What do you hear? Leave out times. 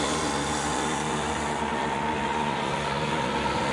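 Several powered paragliders' paramotors droning overhead: small propeller engines running together in a steady drone that dips slightly in pitch.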